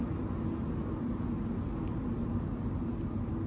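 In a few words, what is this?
metro station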